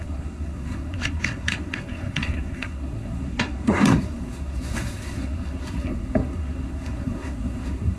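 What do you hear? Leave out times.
Plastic hose quick-connect fittings being handled and fitted to a kitchen faucet: scattered sharp clicks.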